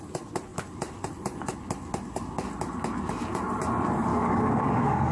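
Spark igniter of a caravan gas hob clicking rapidly, about five clicks a second, then the burner catching: a rushing gas flame builds up and the clicking stops about three and a half seconds in.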